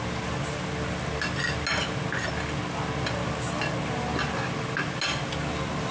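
Metal fork and spoon clinking against a plate several times, with the sharpest clinks about two seconds in and a pair about five seconds in, over a steady low hum.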